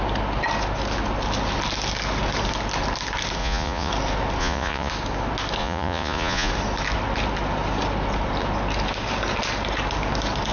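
Crunching and chewing of crispy bánh xèo (Vietnamese fried rice-flour pancake) wrapped in lettuce and fresh herbs, close to the microphone, with several people eating at once. There is one sharper crunch about half a second in, over a steady low hum.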